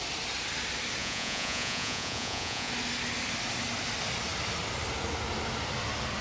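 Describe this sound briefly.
Heavy rain falling steadily on a street, with cars driving past on the wet road, their tyres hissing through the water.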